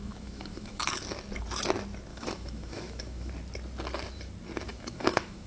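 A person biting into a pan-fried pelmeni dumpling and chewing it: a sharp bite at the start, then a handful of light crunches from the fried crust. The crunch is slight.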